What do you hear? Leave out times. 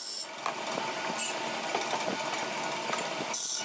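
A hand-held turning tool cutting a large block of root ebony spinning on a wood lathe: a harsh scraping hiss full of rapid clicks as shavings spray off.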